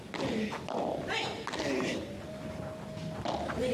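Padel ball struck back and forth by rackets during a rally, four sharp hits at uneven intervals, ringing in a large hall.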